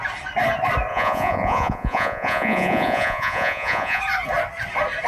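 A dog whining and yipping in short calls that bend up and down, with a few low thumps.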